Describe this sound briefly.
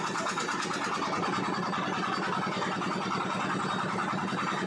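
An engine idling steadily with a rapid, even pulse.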